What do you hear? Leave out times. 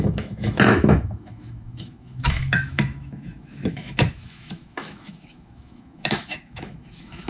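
Metal clamping-fixture parts being handled, fitted and set down on a cast iron base plate and a wooden tabletop: irregular clinks, knocks and light scrapes of metal on metal.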